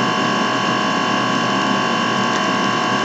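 Steady electrical hum and hiss with several constant tones, the strongest a mid-pitched one: background noise of the recording setup, with no other sound.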